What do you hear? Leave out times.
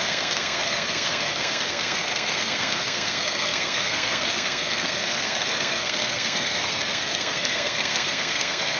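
Heavy hail falling steadily on paved ground: a dense, even rush of countless small hits that keeps up without a break.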